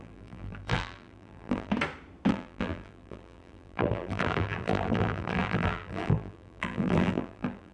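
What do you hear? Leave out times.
White plastic storage bins and their lids being handled on a cabinet shelf: irregular knocks and thunks of plastic set down and moved, with a few longer noises in between.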